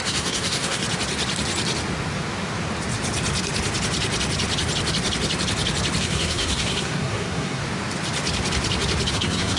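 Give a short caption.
Burning tinder bundle crackling with a soft hiss and scattered small pops.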